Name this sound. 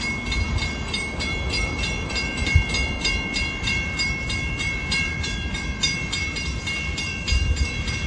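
crossing bell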